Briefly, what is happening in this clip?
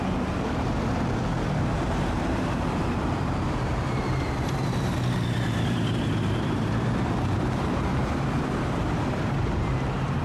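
Steady city road traffic: vehicle engines running and cars passing.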